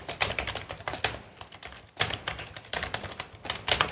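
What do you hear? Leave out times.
Fast typing on an L200 membrane 'pseudo-mechanical' keyboard with rubber-dome switches and pudding ABS keycaps: a rapid, continuous patter of key strokes, fairly quiet for a gaming keyboard.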